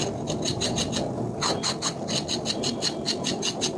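Kitchen knife slicing through a green vegetable held in the hand: quick, even cutting strokes about five a second, in two runs with a pause between them.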